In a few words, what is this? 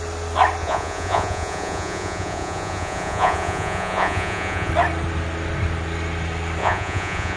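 tractor engine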